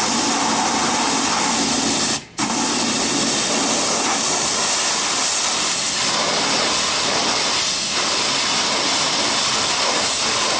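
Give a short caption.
Annovi Reverberi plunger-pump high-pressure washer (7.5 hp, 250 bar) spraying a jet of water against a car's wheel and bodywork: a steady, dense hiss, with the pump motor running underneath.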